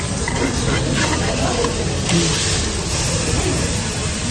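Hamburger steak sizzling on a hot iron plate as it is cut in half with a knife and fork, a steady hiss of fat and steam.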